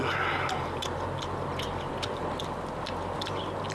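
A person chewing meat torn off stewed beef spine bones, with wet mouth clicks about two or three times a second over a steady low hum.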